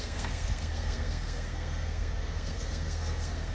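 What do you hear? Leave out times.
A steady low rumble, with a few faint clicks and rustles from hands stirring dry grain feed in a plastic tub.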